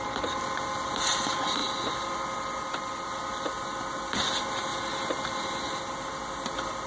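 Low, steady electrical hum with a few sharp clicks, likely mouse clicks on the laptop; the loudest click comes about four seconds in.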